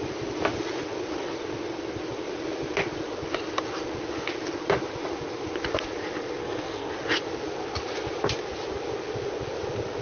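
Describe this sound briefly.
Steady hum with a dozen or so short, sharp clicks and taps at irregular intervals, typical of a handheld camera being moved around and a hand touching the table and equipment.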